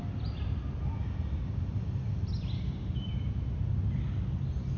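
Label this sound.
bird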